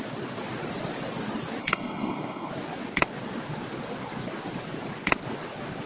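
Three computer mouse clicks, each a quick press and release: two about a second apart, then a third two seconds later. A faint steady hiss runs underneath.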